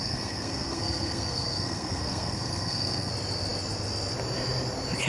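Crickets chirping outdoors at dusk in a steady, high-pitched chorus.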